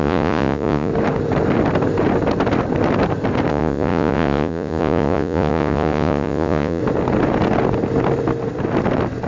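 Wind rushing and buffeting over the microphone of a camera on a moving motorcycle, with the bike's engine running underneath.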